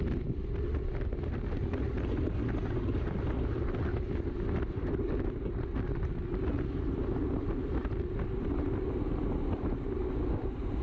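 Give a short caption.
Wind buffeting the camera's microphone as a racing bike rides at speed, a loud steady rumble with no let-up.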